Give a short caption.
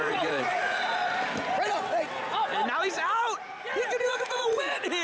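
Many voices shouting over one another, spectators and coaches yelling at once.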